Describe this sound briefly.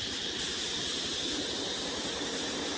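Steady hum of a colony of wild honeybees clustered on exposed comb in a rock crevice, with a steady high insect trill behind it.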